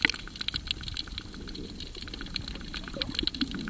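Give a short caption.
Water sounds picked up by a snorkeler's camera moving underwater and at the surface: sloshing and bubbling, with frequent small clicks and crackles. A few sharp knocks stand out.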